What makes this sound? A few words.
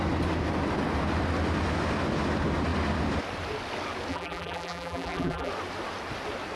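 ship engine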